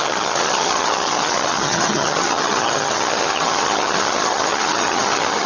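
Steady outdoor background hiss, with a brief low rumble about one and a half seconds in.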